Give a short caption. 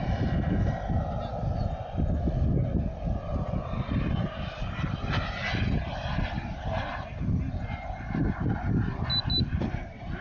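Radio-controlled T-45 Hawk model jet's engine whining and spooling up.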